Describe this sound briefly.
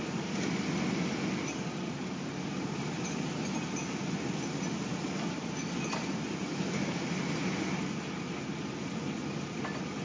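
GMC vehicle's engine idling steadily while it creeps slowly forward at walking pace or less.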